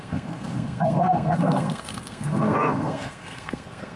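Pit bulls tussling in rough play, with two loud dog growls: one about a second in and one at about two and a half seconds.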